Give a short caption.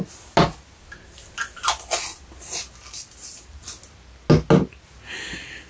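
Small hobby paint jars being handled and set down on a cutting mat: a scattering of light knocks and clicks as the pots and their lids are moved.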